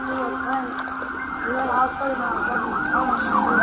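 Emergency vehicle siren rising and falling, faint at first and growing louder toward the end as it approaches.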